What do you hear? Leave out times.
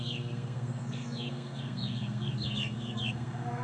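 A flock of purple martins calling overhead: a dense, continuous chatter of short, falling chirps.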